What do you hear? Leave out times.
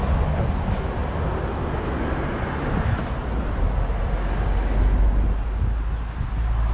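Street traffic: vehicles passing on a city street.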